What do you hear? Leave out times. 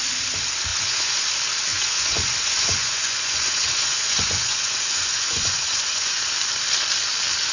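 Sliced pork sizzling in garlic-infused oil in a frying pan as it is stir-fried. The sizzle starts sharply as the first slices go in.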